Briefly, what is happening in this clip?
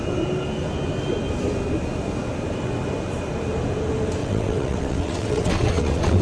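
Upper deck of a battery-electric Volvo BZL double-decker bus on the move.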